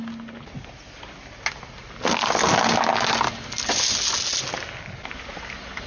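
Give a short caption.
Small plastic objects cracking and crunching under a car tyre on asphalt.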